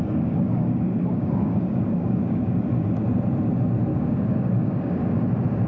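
Boeing 747-400 cabin noise during the climb after takeoff: a loud, steady, low drone of the turbofan engines and rushing air.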